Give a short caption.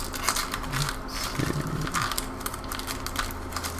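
Foil wrapper of a Donruss Optic trading-card pack crinkling and tearing as it is peeled open by hand: a continuous run of small irregular crackles.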